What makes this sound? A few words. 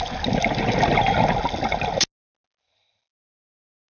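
underwater bubbles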